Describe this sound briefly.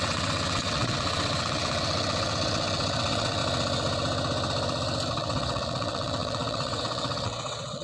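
Power tiller's single-cylinder diesel engine running under load while it churns a flooded paddy field with cage wheels and a rotavator.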